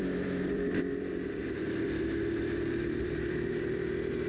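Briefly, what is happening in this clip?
Triumph Daytona 955i's inline three-cylinder engine running steadily at road speed, with wind and road noise rushing past.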